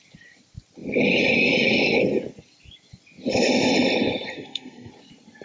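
A woman breathing after repeated jumping: two slow, soft breaths, each about a second and a half long, with a pause between them, as she rests with her head down.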